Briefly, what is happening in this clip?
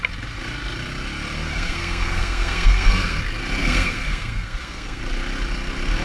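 ATV engine running as the quad is ridden over rough ground, its pitch rising and falling with the throttle, with a few sharp knocks.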